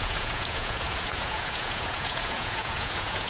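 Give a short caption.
Steady heavy rain, an even hiss studded with many small drop impacts.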